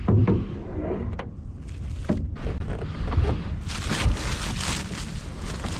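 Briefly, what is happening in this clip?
Someone moving about in a jon boat.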